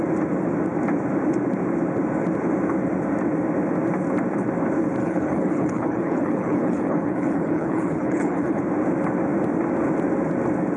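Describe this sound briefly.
Steady cabin noise of a Boeing 737-800 climbing out: the CFM56-7B engines and the rush of air over the fuselage, heard from a window seat, with a thin steady hum running through it.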